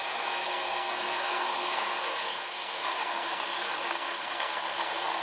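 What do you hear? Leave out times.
Bosch 9-inch angle grinder cutting through half-inch (12 mm) steel plate with a cut-off disc: a steady whine from the motor over the hiss of the disc grinding the steel, unbroken throughout.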